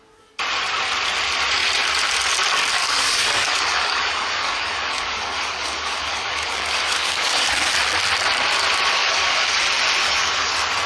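Motorised LEGO City trains running on plastic LEGO track: a steady rattling clatter of plastic wheels and motor gearing that starts abruptly and swells twice.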